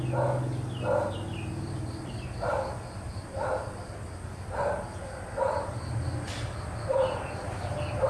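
A dog barking repeatedly, about once a second.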